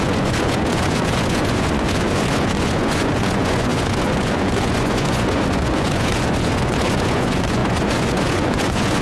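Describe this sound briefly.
Loud, distorted wind buffeting over the microphone of a camera in a car moving at road speed, with road noise under it and no letup.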